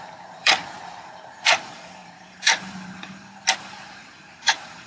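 Clock ticking once a second, seven ticks, the last few growing fainter.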